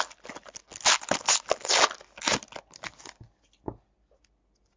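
Foil wrapper of a Panini Contenders basketball card pack being torn open and crinkled: a rapid run of rips and crackles for about three and a half seconds, then one short tap as the cards come out.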